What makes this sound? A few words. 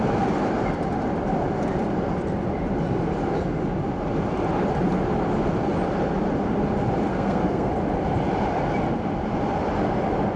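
freight train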